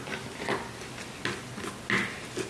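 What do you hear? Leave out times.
A plastic ranch-dressing squeeze bottle handled while dressing is poured into a small glass cup: a string of about seven sharp clicks and knocks.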